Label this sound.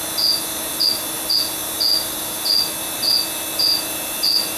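cricket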